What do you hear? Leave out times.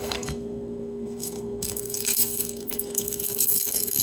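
Tangled metal costume jewelry (gold-tone chains and spike pendants) jingling and clinking as it is lifted and shuffled by hand.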